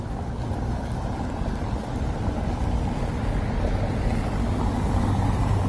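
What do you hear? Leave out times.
Road traffic: motor vehicles running past.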